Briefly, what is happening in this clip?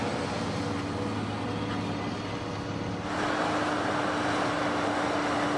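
Fendt 939 Vario tractor's diesel engine running steadily under heavy load while pulling a deep plough.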